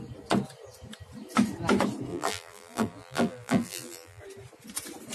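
A mallet striking a chisel into a big wooden carving: a dozen or so sharp knocks in uneven runs, thinning out near the end.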